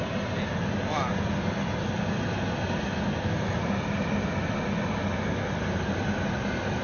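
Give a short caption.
Riello R40 G10 oil burner firing: the flame and its blower fan make a loud, steady rushing noise that does not change. This is the repaired burner holding a stable flame instead of cutting out.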